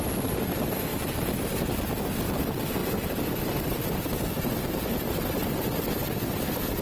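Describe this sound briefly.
Norfolk Southern freight train led by a GE Dash 8 and an EMD SD70 diesel locomotive passing.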